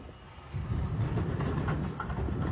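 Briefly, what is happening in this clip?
Melbourne B2-class tram passing close by, its steel wheels rolling over the rails with a low rumble and many quick clicks.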